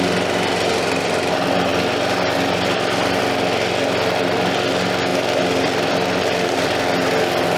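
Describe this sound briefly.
Grin PM53A KW petrol mulching mower running steadily at cutting speed while being pushed through long grass, its engine note shifting slightly now and then under the load.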